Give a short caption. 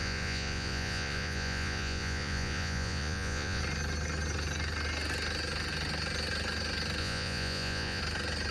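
Truck-mounted DTH borewell rig drilling: the down-the-hole air hammer pounds rapidly and steadily over the running engines and compressor, with compressed air blowing cuttings and dust out of the hole.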